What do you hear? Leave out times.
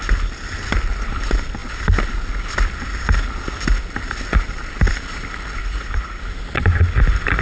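Skis sliding and scraping over snow, heard through a pole-mounted action camera.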